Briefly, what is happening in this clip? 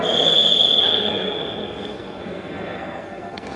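Futsal match in a large gym hall: players' voices calling out over the ball being played on the hard court.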